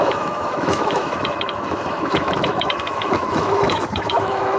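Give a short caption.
Electric dirt bike riding over a bumpy dirt trail: a steady motor whine with the chain and frame rattling and clicking over the rough ground.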